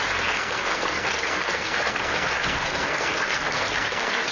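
Audience applauding in a hall: steady, dense clapping from many hands.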